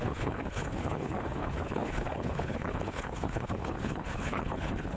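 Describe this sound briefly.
Steady wind rush over the microphone mixed with the drone of a motor scooter's engine, cruising at about 50 km/h.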